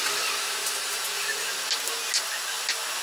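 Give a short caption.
Kitchen knife slicing a block of paneer on a wooden chopping board: a soft scraping and about six sharp taps of the blade meeting the board.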